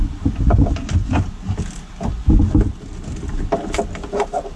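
Hands handling wiring and plastic cable parts: irregular small clicks, taps and scratchy rustles that stop abruptly near the end.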